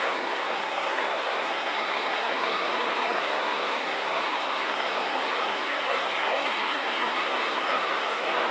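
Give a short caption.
The crane truck's engine running steadily to power a truck-mounted knuckle-boom crane holding a transformer on its hook: an even, unchanging machine noise.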